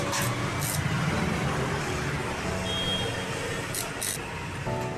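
A few sharp metallic clicks and taps as stainless steel strips are handled and set against each other at a corner of a gate frame, over a steady mechanical hum.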